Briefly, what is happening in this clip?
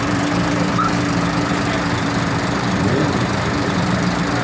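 Diesel engine of a large cargo truck idling steadily.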